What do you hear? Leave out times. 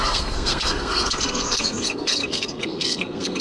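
A roost of herons and egrets squawking in the treetops, a dense chorus of harsh calls mixed with short falling notes.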